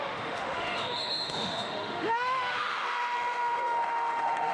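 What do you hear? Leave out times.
Indoor volleyball rally: sneakers squeaking on the court, the ball being struck, and players and spectators calling out.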